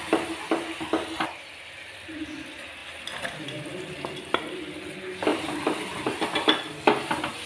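Wooden spatula knocking and scraping against a nonstick frying pan as chopped dried fruit and nuts are stirred into hot caramelized sugar syrup, over a faint sizzle. The quick strokes come in runs, busiest in the last few seconds.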